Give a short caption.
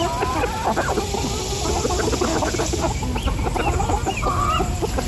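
A backyard flock of chickens, silkies and bantams among them, clucking softly in short, scattered calls while they forage.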